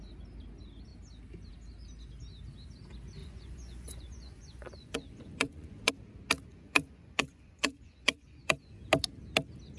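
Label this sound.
knife batoning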